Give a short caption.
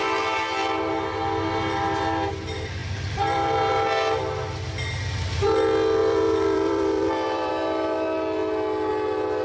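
Diesel locomotive five-chime K5LA air horns sounding long, loud chords.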